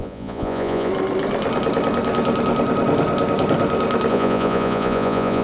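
Electric sewing machine stitching a seam at steady speed through fabric on a paper foundation, the needle's rapid even ticking over a steady motor hum; it starts about half a second in and stops near the end.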